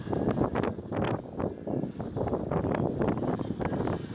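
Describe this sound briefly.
Wind buffeting the microphone in uneven gusts, with a crowd's voices underneath.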